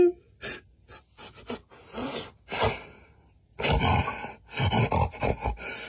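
A man's voice: a drawn-out moan ends just at the start, then comes a string of breathy gasps, hisses and grunts, loudest about four to five and a half seconds in.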